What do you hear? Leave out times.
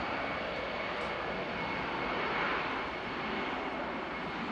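Airbus A319 turbofan engines running with a steady whine over a low rumble.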